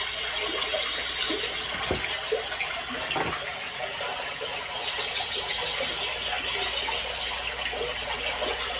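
Steady rush of running water with small gurgles and trickles throughout, and two soft knocks about two and three and a half seconds in.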